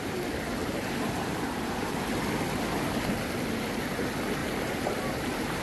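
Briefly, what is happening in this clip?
Shallow rocky river rushing and splashing over stones in a steady, unbroken flow.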